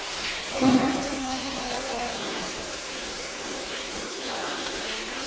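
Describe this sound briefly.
Indistinct voices talking during the first part, over a steady hiss that goes on throughout, with a few faint clicks.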